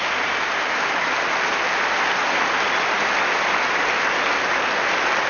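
Large concert audience applauding steadily.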